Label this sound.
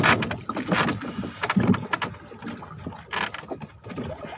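boat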